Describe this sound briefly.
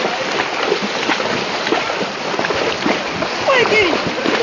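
Horses and people on foot wading through a shallow, muddy river.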